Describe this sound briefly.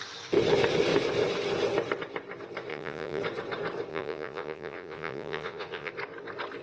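Metal meat grinder crushing puffed rice into powder.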